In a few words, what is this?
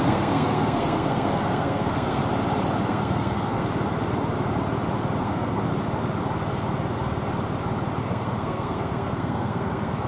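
siren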